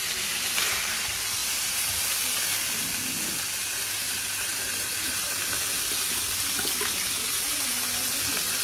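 Steady hissing sizzle of fish frying in coconut oil and ghee on a hot flat tawa griddle.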